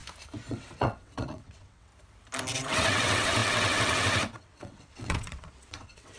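Cordless drill with a countersink bit running for just under two seconds about two and a half seconds in, cutting the screw holes of a steel starter ring gear deeper so the screw heads sit flush. Metal clinks and knocks from handling the ring gear come before and after.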